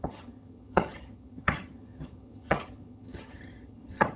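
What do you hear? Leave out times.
Kitchen knife chopping strawberries on a wooden cutting board.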